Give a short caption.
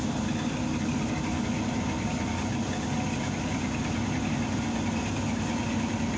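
Cabin noise inside a BKM 321 trolleybus: a steady hum of its electric drive and running gear, holding several level tones.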